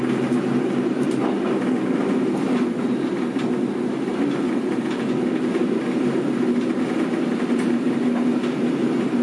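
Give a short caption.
Running noise of an NS Mat '64 electric multiple unit heard inside the driver's cab: wheels on rails with a steady drone from the traction motors.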